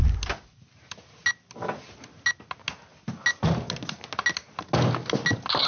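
A deep thud, then a run of clicks and knocks as a hard black case is carried in, set down on a wooden desk and its catches worked open. A light tick sounds about once a second throughout.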